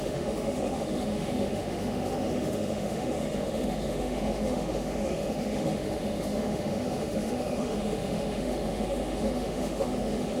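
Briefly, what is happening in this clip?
Aquarium water trickling steadily, with a steady hum underneath.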